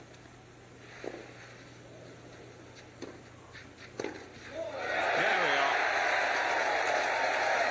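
Tennis rally on a clay court: several sharp racket-on-ball hits a second or two apart. About four and a half seconds in, the crowd breaks into loud cheering and shouting that carries on.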